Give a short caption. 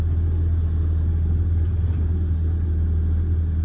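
Kobelco amphibious excavator's diesel engine running steadily as the arm digs mud, a deep even drone heard close up from the operator's position.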